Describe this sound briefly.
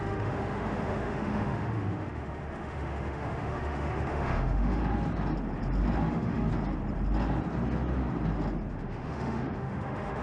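Dump truck's Cummins N14 14-litre straight-six turbo diesel running, its pitch rising and falling repeatedly as it is revved up and down.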